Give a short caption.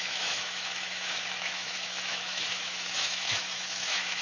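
Food frying in a hot pan.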